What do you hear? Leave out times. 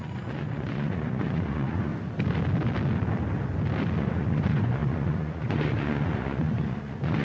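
Loud, continuous low rumbling noise, dense and rough, with a few faint sharper knocks now and then.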